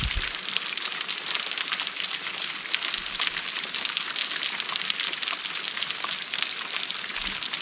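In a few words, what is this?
water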